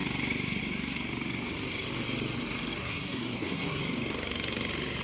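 Helicopter running close by as it touches down, its rotor churning up dust: a loud, even rush of rotor and engine noise.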